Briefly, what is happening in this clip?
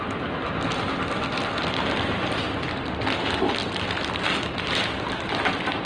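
Clear plastic packaging crinkling and rustling as it is handled, with cardboard box flaps being moved. Sharp little clicks and knocks come and go throughout.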